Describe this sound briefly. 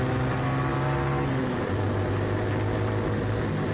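Yamaha Vega underbone motorcycle's small four-stroke single-cylinder engine running steadily while riding, heard from the saddle with wind rushing over the microphone.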